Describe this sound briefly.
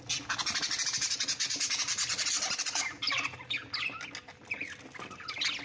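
A flock of budgerigars chattering and squawking continuously.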